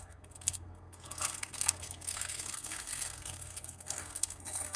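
Clear plastic packaging crinkling irregularly as hands handle it.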